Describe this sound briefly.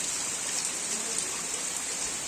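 Torrential rain pouring onto standing floodwater and wet concrete.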